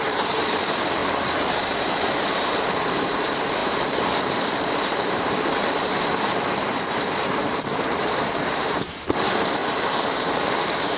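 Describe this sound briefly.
Blowtorch flame burning with a steady rushing hiss.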